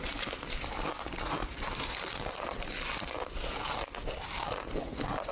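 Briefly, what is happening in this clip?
Fluffy freezer frost being bitten and chewed, a steady run of crisp crackling crunches.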